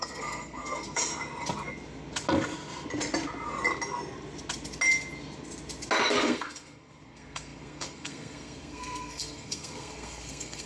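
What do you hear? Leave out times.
Dishes and utensils clinking and knocking as they are handled.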